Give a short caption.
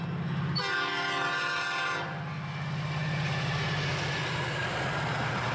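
Metra commuter train approaching a grade crossing and sounding its horn in the long-long-short-long crossing pattern, with the crossing bell ringing in quick even strokes.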